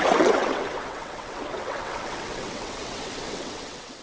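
Rushing sea water, the spray and wake of a yacht under way, swelling in the first half-second and then slowly dying away. A single short, sharp click sounds just before the end.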